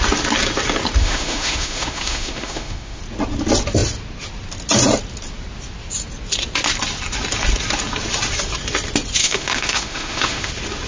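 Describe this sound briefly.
Hands crushing and snapping moulded blocks of dyed gym chalk. The chalk crumbles and crunches with a dry, powdery rustle, broken by sharp cracks as pieces snap.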